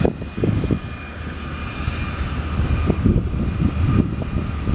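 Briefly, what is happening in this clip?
Steady low engine drone with a faint whine, with gusty low buffeting over it.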